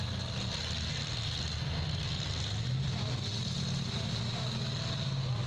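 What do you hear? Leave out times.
Demolition derby car engines running and revving together in a steady low rumble that swells and eases, with no sharp crash standing out.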